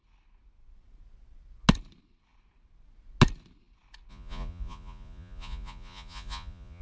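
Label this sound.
gun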